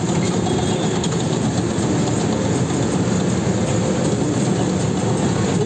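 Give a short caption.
Rice combine harvester running steadily as it cuts through the crop, heard from inside the cab: a constant, dense engine and machinery noise with no breaks.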